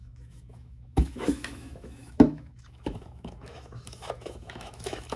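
Hands handling trading cards and a cardboard blaster box: a few sharp clicks and taps, the loudest about two and a half seconds in, followed by rustling and crinkling of packaging.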